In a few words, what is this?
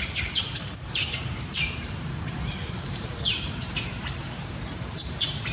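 animal call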